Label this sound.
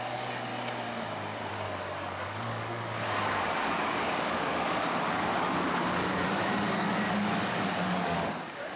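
car engine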